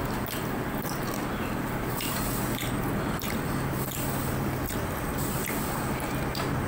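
A person eating with their hands, chewing a mouthful of rice and fish paste. Soft wet mouth clicks and smacks come about once or twice a second over a faint steady hum.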